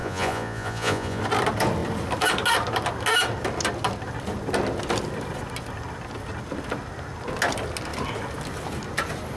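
A self-tapping screw being driven by hand with a screwdriver through a metal conduit saddle into a wooden fence board: irregular creaks, squeaks and clicks as the screw turns, loudest in a burst about two and a half to three and a half seconds in.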